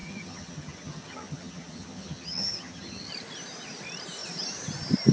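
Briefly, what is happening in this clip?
Swifts screaming as they fly overhead: many short, high, shrill calls in scattered runs throughout.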